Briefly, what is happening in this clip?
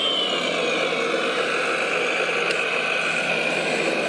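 Radio-controlled model construction trucks running: a steady engine-like drone.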